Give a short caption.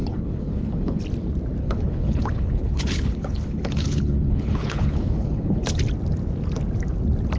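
Sea water lapping and slapping against a sit-on-top kayak's hull over a steady low rush of wind and water.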